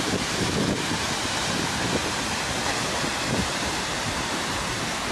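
Seljalandsfoss waterfall: the steady rush of water falling from the cliff, with wind buffeting the microphone in uneven low gusts.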